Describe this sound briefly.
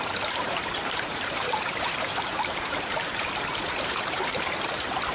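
Water of a small stream flowing steadily, an even trickling and splashing with no tune or birdsong over it.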